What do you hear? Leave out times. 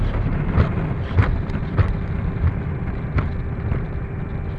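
The brushless electric motor and propeller of an E-flite Turbo Timber RC plane whir as it taxis on pavement.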